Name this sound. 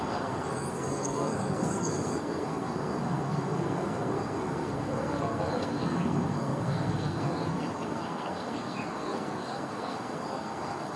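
cricket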